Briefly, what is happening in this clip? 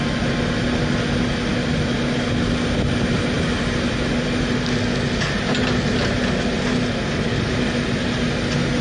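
Diesel engine of a Takeuchi TB1140 excavator running steadily while the machine works its arm and bucket, a constant low hum with no change in pace.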